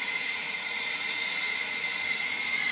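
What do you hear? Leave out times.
Hose-fed soldering torch burning with a steady hissing roar and a constant high whistle, heating a copper water-pipe fitting for sweat soldering.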